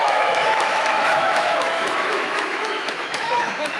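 Audience applauding, with a voice or two calling out at first. The applause is dense for about two seconds, then thins to scattered claps toward the end.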